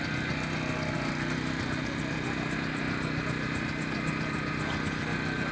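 Small petrol engine of a Jaws of Life hydraulic pump unit running steadily, powering the rescue tools.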